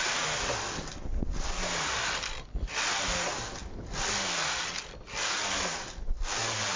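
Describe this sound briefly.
Knitting machine carriage pushed back and forth across the needle beds, knitting rows of a rib band.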